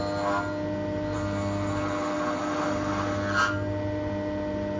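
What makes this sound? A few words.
slot mortiser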